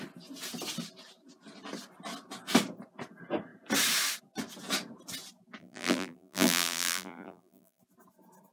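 A small canvas is handled on a wooden easel and rubbed flat by hand: a run of scraping rubs and light knocks, several of them loud and hissy, stopping a little before the end.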